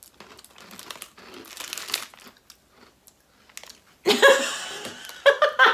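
Plastic snack wrapper crinkling faintly as a packet of wheat sticks is opened, then loud laughter about three and a half seconds in.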